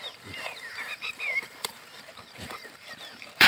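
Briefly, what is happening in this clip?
Goats grazing close by, tearing and chewing grass in a run of small irregular crunches and rustles.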